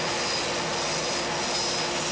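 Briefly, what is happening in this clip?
Aircraft turbine engine running on the ramp: a loud, steady roar with a high whine that climbs slowly in pitch.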